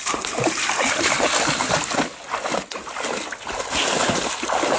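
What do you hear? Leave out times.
Two large dogs play-fighting in a shallow muddy pond.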